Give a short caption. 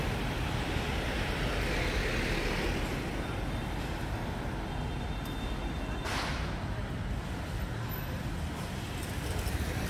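Busy city street traffic: a steady wash of motorbike and car engines passing close by.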